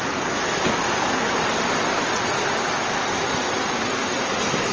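Steady city street noise: road traffic running as a continuous, even hum.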